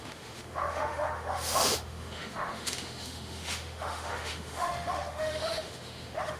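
A dog barking and yelping in short calls, about six times, with a brief rustle about one and a half seconds in.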